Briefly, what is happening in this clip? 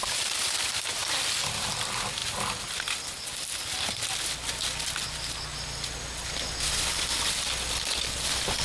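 Dry dead leaves and twigs rustling and crackling with many small snaps as hands dig and pull through dry undergrowth.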